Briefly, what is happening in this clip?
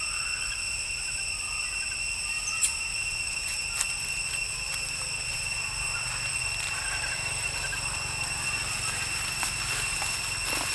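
Forest ambience dominated by a steady, high-pitched insect drone.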